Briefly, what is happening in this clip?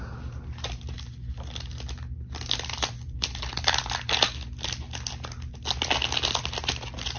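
A Panini Prizm basketball card pack's foil wrapper being torn open and crinkled by hand.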